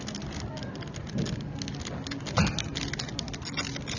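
Aluminium foil crinkling as hands handle a fish on it: a quick, irregular run of crackles.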